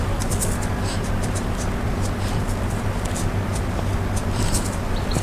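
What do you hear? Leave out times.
Watercolour brush work: faint scattered taps and light scratches from the brush and painting materials over a steady low hum.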